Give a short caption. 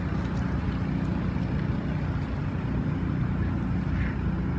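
Steady low hum of a running motor-vehicle engine, with a few faint clicks over it.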